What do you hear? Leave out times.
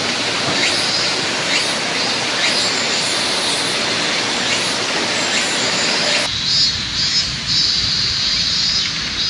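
Outdoor forest ambience.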